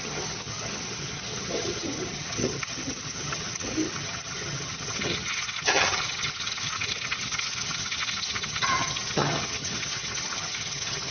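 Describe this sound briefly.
Chopped onions sizzling in hot oil in a stainless steel wok, a steady frying hiss. A wooden spatula stirs and knocks against the pan a few times, and chopped tomatoes are added and stirred in while the sizzling carries on.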